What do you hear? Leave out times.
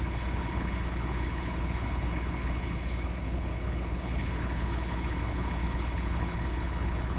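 Diesel engines of a combine harvester and a John Deere 4450 tractor running steadily at close range while the combine's auger unloads grain into the chaser bin.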